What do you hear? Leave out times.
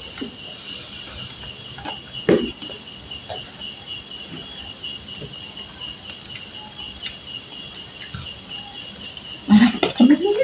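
Insects trilling steadily, a fast pulsing chirr at two high pitches. A few short knocks and brief low vocal sounds come over it now and then.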